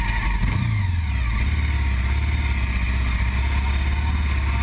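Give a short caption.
Sport motorcycle engine heard from the rider's seat while riding.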